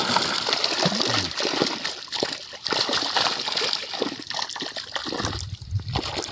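Small fish thrashing in a fishing net in shallow water, with many quick, irregular splashes and sloshing as hands work the net, and a brief lull near the end.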